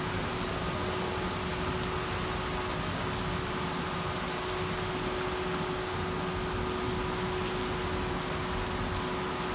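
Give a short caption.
Heavy rain falling on wet paving, mixed with the wash of road traffic on a wet road, in one steady even noise. A steady hum runs underneath.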